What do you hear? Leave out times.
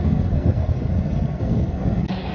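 Interior running noise of a JR 185 series express train.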